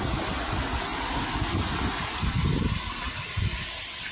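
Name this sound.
wind noise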